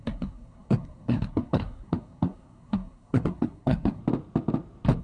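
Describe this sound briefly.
Fireworks shells going off close to the launch site.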